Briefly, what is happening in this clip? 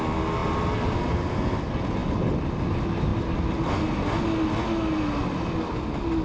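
Simson S51's small two-stroke single-cylinder engine heard onboard while riding, its pitch rising again and again as the bike accelerates and dropping back between.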